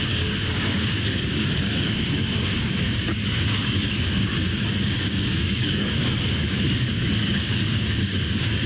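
Loaded coal hopper cars of a freight train rolling past, a steady loud rumble of steel wheels on the rails.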